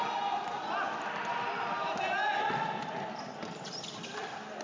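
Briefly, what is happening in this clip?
Indoor basketball game: the ball bouncing and thuds and squeaks of play on a hardwood gym floor, echoing in the hall.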